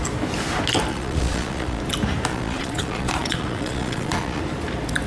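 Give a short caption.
A person eating close to the microphone: chewing, with sharp clicks and taps scattered irregularly throughout from wooden chopsticks working in a plastic bowl.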